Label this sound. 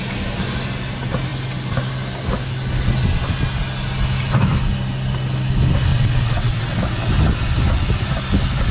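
steam locomotive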